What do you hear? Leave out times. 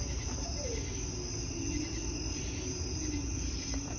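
Crickets chirring in a steady high-pitched night chorus.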